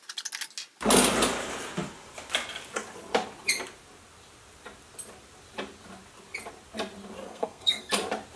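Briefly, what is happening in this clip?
Hands picking packed, decaying grass clippings out of a Toro Recycler mower's self-propel drive pulley housing, which the debris had jammed: faint rustling and small clicks.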